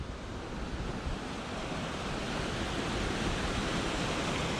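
Steady rushing noise of a swift mountain trout stream, with wind buffeting the microphone.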